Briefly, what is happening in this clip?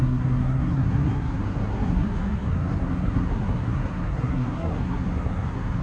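Steady low engine hum.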